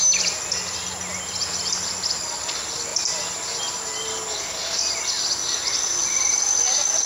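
Forest insects buzzing in a high-pitched steady drone that grows louder and more constant about halfway through, with scattered short bird chirps and calls over it.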